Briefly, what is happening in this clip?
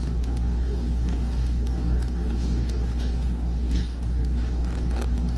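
Steady low electrical hum and background hiss, with faint scattered clicks.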